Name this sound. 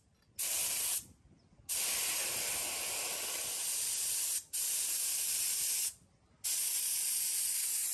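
spray gun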